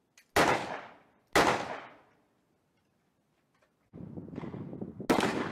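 Two loud gunshots about a second apart from a Ruger Redhawk .44 Magnum revolver, each trailing off over about half a second. Near the end, over steady outdoor background noise, a single shot from a scoped lever-action rifle, the Marlin in .450 Marlin.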